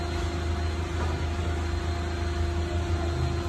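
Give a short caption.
Steady low mechanical hum of a running motor, with a faint even tone above it and a background hiss.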